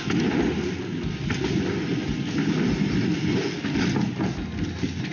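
Mountain bike tyres rolling over a wooden trail deck, a steady low rumble with a few sharp knocks and rattles from the bike, two of them close together about four seconds in.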